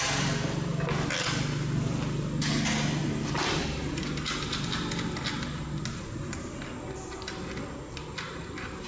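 Scattered clicks and knocks of hand tools and metal engine parts being handled while unbolting an engine's intake manifold, the louder knocks falling in the first four seconds.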